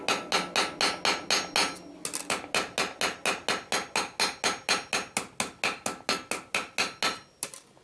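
Hand hammer striking white-hot iron on an anvil, about four blows a second with a faint ring after each, forge-welding a spoke bar into an iron ring. The blows break off briefly about two seconds in, then stop near the end and resume just before it closes.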